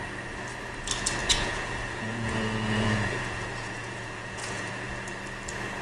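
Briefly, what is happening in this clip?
Light scattered clicks and taps of a small Phillips screwdriver working the screws of a plastic collar tag, over a steady room hum.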